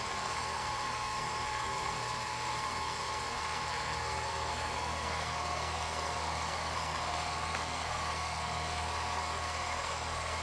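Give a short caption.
Film projector running steadily: an even motor whir with hiss and a low hum, no speech.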